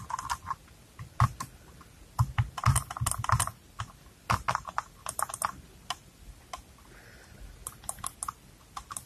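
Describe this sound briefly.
Fingernails tapping on the plastic shell of a computer mouse in quick, irregular runs of sharp clicks.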